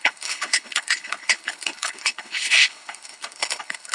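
Light, sharp ticking at a fairly regular pace of about two to three ticks a second, with a short rustle near the middle.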